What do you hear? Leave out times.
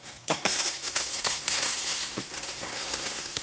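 Whitetail buck stepping through dry fallen leaves.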